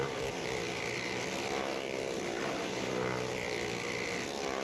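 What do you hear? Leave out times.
Several motorcycle engines revving hard together as the bikes circle the wall of a well-of-death pit, their pitch rising and falling in waves.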